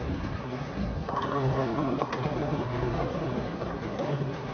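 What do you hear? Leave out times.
Bowling alley ambience: a continuous rumble of bowling balls rolling down the lanes.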